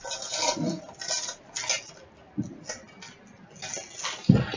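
Hockey trading cards being flicked through and sorted by hand: an irregular run of rustles, slides and light taps as cards pass between fingers and are set down on a glass tabletop.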